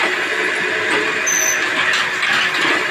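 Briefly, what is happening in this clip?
Paper-plate making machine running steadily with a continuous motor hum.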